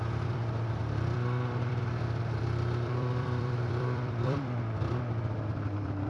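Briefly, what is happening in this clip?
Arctic Cat F7 Firecat snowmobile's two-stroke twin engine running under changing throttle, its pitch rising and falling again and again.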